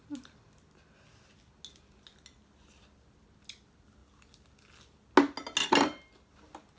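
Dishes and utensils clinking on a table: a few faint clicks, then a louder cluster of clinks about five seconds in.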